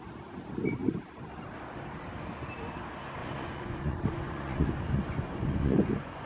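Wind buffeting the microphone in irregular low rumbling gusts, strongest near the start and again near the end, over a faint steady engine hum from machinery or traffic in the background.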